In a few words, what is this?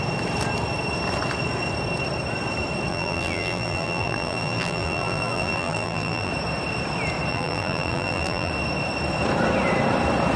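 insects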